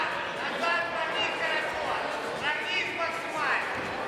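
Several people talking and calling out at once over a steady background of crowd chatter, in a large indoor hall.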